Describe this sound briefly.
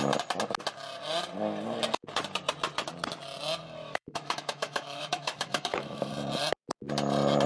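Car engine running, its pitch rising and falling with the revs, over many sharp crackling clicks; the sound cuts out briefly a few times.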